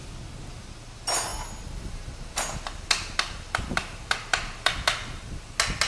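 Hand tools working the bolts of an engine's timing cover: a short metallic rattle, then a run of about a dozen sharp metal clicks, roughly three a second.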